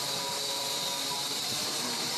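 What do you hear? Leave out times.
Traffic on a rain-wet city street: vehicle engines, a bus among them, running slowly in a queue, over a steady hiss of wet road and rain.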